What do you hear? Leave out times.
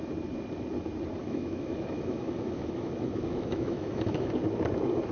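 Model diesel multiple unit running over pointwork: a steady hum with irregular sharp clicks of its wheels crossing points and rail joints.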